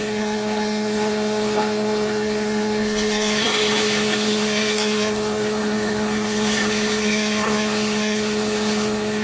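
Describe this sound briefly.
Electric wood lathe running with a steady motor hum while a large wooden pillar spins, and a hand-held tool or abrasive rasps against the turning wood, louder in two long passes.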